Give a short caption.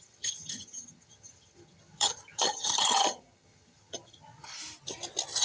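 Handling noise from small hard objects: scattered light clicks and clinks.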